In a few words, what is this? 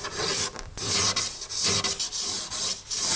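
charcoal drawing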